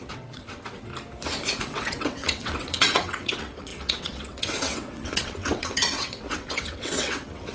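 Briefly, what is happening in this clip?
Chopsticks and spoons clicking and clinking against ceramic plates and brass bowls during a meal, with short eating noises between them.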